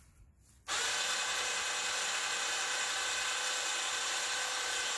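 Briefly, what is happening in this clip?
A 2,500 lb electric winch on an engine hoist running under power.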